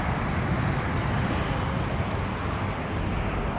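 Steady outdoor background noise, a low rumble with no distinct event.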